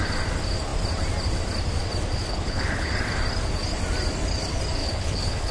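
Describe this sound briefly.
Crickets trilling steadily in meadow grass: one continuous high-pitched, finely pulsing trill.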